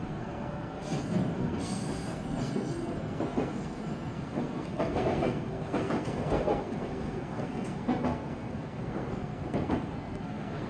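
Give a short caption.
JR 313 series electric train gathering speed: the motor whine rises in pitch over the steady running noise.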